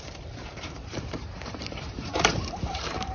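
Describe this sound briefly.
Hens clucking.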